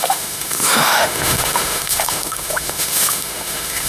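Shallow river water swishing and splashing as a hand releases a pike into it, with a short swish about a second in, then a few faint clicks.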